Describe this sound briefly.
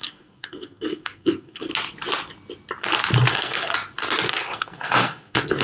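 Plastic snack packet crinkling as it is handled.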